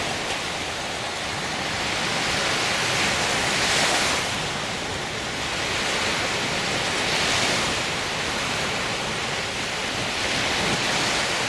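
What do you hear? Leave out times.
Baltic Sea surf.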